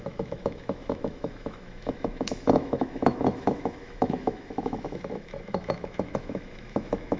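Glass bottles of a kinetic sculpture clinking as one, filled with black granules, is lowered onto the base of another. It makes a dense, irregular run of small glassy clicks, several a second.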